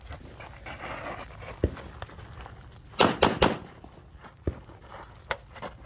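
Semi-automatic pistol fired in a quick string of three shots, a little past halfway through, with a few fainter sharp cracks before and after.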